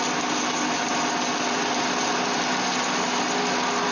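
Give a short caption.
Automatic pipe welding station welding a carbon steel pipe: a steady hiss with faint hums that come and go.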